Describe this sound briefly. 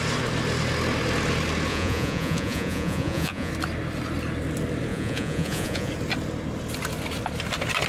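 Knife knocking on a wooden cutting board while a pineapple is cut.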